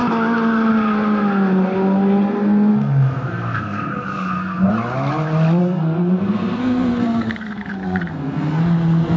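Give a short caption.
Suzuki Swift rally hatchback's engine revving hard, its pitch climbing and falling again and again as it accelerates and brakes between tight turns. Tyres squeal in several of the corners.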